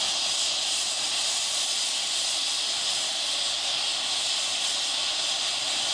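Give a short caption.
AgustaWestland AW139 air ambulance helicopter running on the ground with its rotor turning: a steady, loud turbine whine and rotor noise.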